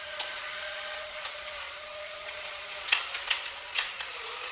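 Pepper grinder grinding peppercorns: a steady, faint small-motor whine, with a few sharp cracks about three to four seconds in.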